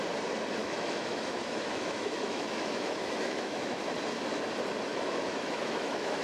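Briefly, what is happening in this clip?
Empty covered hopper cars of a long freight train rolling past at speed: a steady noise of steel wheels on rail, with a faint high ringing in the later part.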